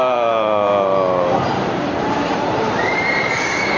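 A young child's long, drawn-out "whoa" of amazement, falling in pitch over about a second and a half. About three seconds in, a steady high-pitched whine starts and holds.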